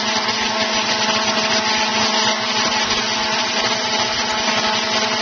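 Steady machine hum with a constant hiss over it, from the MIG welder and spool-gun setup.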